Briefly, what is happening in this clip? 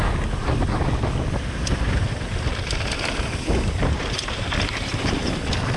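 Wind buffeting a helmet-mounted GoPro's microphone as a mountain bike descends a rough, rocky trail at speed, with a steady low rumble from the tyres and frame and scattered sharp clicks and knocks.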